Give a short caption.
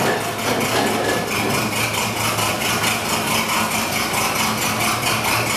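Engine of a small rail locomotive running steadily with an even pulse as it creeps along the track.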